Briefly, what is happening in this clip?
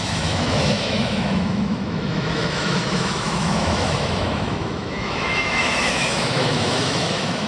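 Large jet airliners passing low overhead on approach or departure. The jet engine noise swells and fades several times, with whines that bend in pitch as each aircraft goes by.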